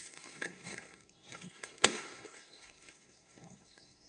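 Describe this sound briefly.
Dry leaf litter and moss rustling.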